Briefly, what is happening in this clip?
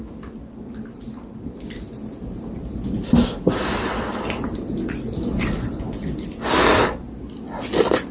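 Braised pork trotter being torn apart by hand in its gravy: soft tearing and squelching of meat and skin.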